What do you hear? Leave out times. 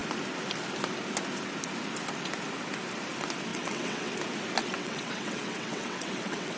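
Rain falling: a steady hiss with scattered sharp drop ticks.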